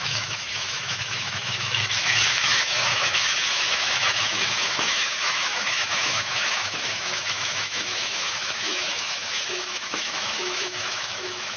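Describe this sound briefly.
Food frying in hot oil in a pan, with scattered light clicks of stirring.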